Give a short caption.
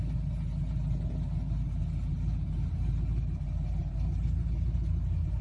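Custom 1985 Chevrolet C10 pickup's engine idling: a steady low rumble.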